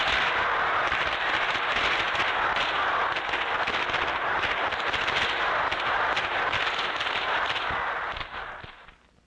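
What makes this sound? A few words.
firecracker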